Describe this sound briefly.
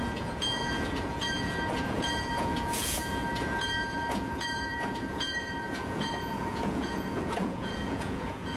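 N scale model trains rolling past on the layout track with a steady rumble.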